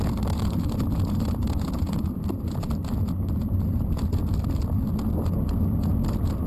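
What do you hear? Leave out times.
Steady low rumble of a mountain bike's tyres rolling over a gravel dirt road, with wind and vibration on the camera's microphone.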